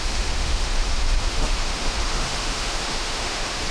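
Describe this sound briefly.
Outdoor wind.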